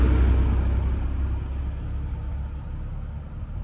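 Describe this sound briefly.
DB class 642 Desiro diesel multiple unit pulling out.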